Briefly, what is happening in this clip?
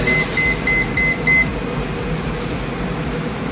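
UNI-T UT61E+ multimeter's non-contact voltage (NCV) alarm beeping.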